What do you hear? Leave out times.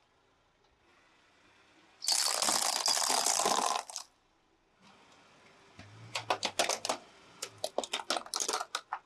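Objects being crushed under a car tyre.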